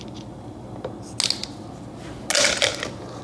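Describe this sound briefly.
Scattered short plastic clicks, rustles and scrapes from wiring being handled and sleeved in corrugated split-loom tubing, with its plastic connectors.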